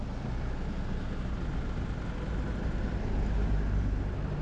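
Steady low rumble of an SUV's engine and tyres on a dirt road, heard from inside the cabin.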